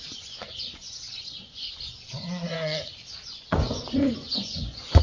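A goat bleats once, a short wavering call about two seconds in. Near the end come a couple of sharp knocks, the loudest one just before the end.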